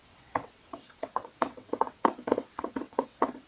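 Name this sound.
spoon stirring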